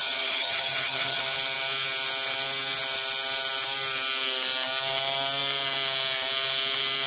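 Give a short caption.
Reciprocating needle foam cutter, its needle sliding through a copper welding-tip guide, running on a small CNC machine while it cuts foam board: a loud, steady mechanical buzz with a high whine.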